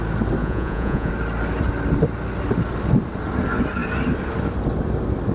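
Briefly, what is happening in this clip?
Engine and road noise of an open-top jeep driving, heard from on board.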